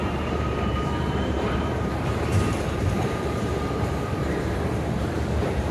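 Steady low rumble of an electric commuter train at the underground platform below, with faint steady whining tones over it. A single brief knock comes about two seconds in.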